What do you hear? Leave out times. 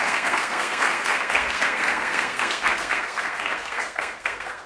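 Audience applauding: a few scattered claps.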